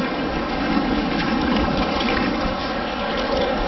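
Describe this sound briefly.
Shallow seawater sloshing and swirling around wading legs while a long-handled titanium sand scoop is dug and lifted through the water.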